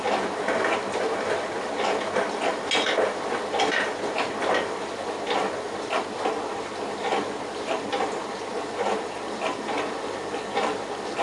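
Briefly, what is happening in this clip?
Bosch Logixx WAS32461 front-loading washing machine in its pre-wash, the drum turning a mini load through water.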